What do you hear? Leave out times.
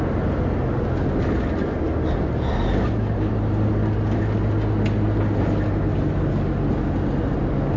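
Caterpillar diesel engine of a Peterbilt 362 cabover semi truck running at highway speed. It is a loud, steady drone whose pitch shifts several times.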